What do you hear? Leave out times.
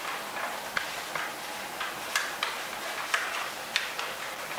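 A sheet of A4 paper being folded and creased by hand into an origami bird, giving irregular short crackles and ticks.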